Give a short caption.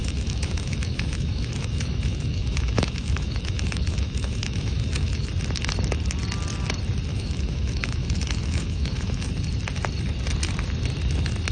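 Bonfire of logs and dry brush branches burning, crackling with frequent sharp pops over a steady low rumble.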